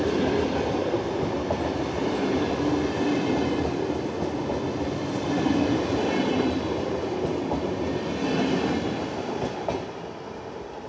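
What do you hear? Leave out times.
Double-deck InterCity passenger carriages rolling past as the train pulls out of the station, a steady rolling rail noise.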